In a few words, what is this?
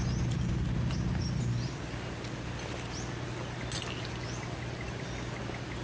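bird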